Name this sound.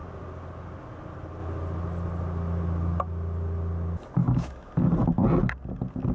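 motor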